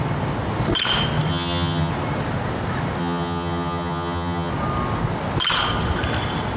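Metal baseball bat hitting a ball twice, about four and a half seconds apart, each contact a sharp crack with a brief ringing after it.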